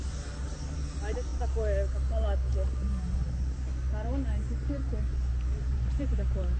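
Soft, brief snatches of people's voices over a steady low rumble.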